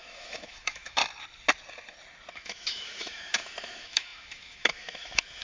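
Skateboard rolling fast over concrete with a steady wheel roar, broken by a string of sharp clacks and knocks from the board.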